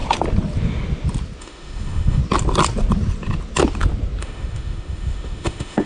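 Kitchen knife cutting raw duck meat on a wooden cutting board, with about six sharp knocks of the blade hitting the board, over a low steady rumble.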